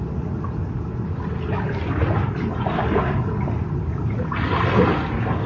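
Small sea waves washing in on the shore: a hissing wash about two seconds in and a louder one near the end, over a steady low rumble.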